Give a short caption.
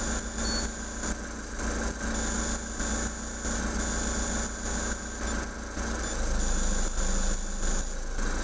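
Iseki TA375F tractor's diesel engine idling steadily.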